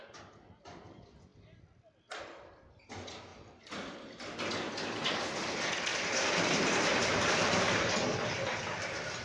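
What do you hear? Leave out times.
Steel frame building with roof purlins collapsing. First a few scattered creaks and snaps.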